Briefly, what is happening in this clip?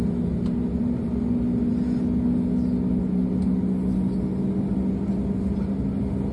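Pratt & Whitney PW1900G geared turbofan of an Embraer E195-E2 spooling up during engine start, heard from inside the cabin. A low hum with several steady tones that slowly rise in pitch.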